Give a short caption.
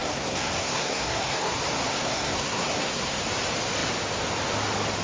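Flood-swollen, muddy river water pouring over a weir into churning whitewater: a loud, steady rush.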